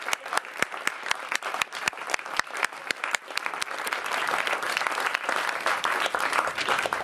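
Audience applauding. The claps are distinct and sharp at first, then thicken into denser, louder applause about halfway through.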